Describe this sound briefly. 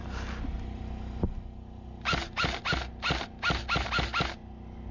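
Airsoft rifle firing.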